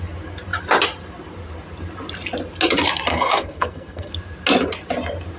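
A metal ladle knocking and scraping against a metal cooking pot of simmering fish soup, in three short clattery bursts about a second in, around three seconds in and near the end, over a low steady hum.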